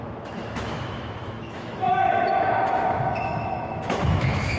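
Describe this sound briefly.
Badminton in a large, echoing sports hall: sharp racket strikes on the shuttlecock and high squeaks of court shoes on the floor, with voices in the hall.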